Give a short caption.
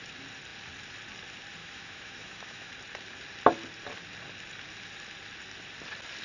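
Sausage sizzling steadily on a griddle plate heated by an alcohol burner.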